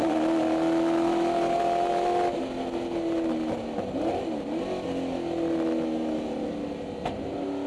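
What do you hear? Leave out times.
Ford 289 Windsor V8 of a 1964 Mustang race car, heard from inside the cabin at racing speed.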